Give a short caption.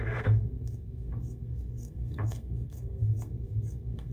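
Scissors cutting through a T-shirt: a run of short, irregular snips and fabric rustling.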